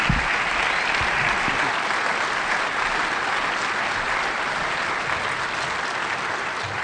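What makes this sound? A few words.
applause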